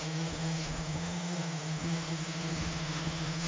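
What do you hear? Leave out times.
Small multirotor drone's motors and propellers buzzing steadily in flight, heard from the drone's own camera, with the pitch wavering briefly a few times.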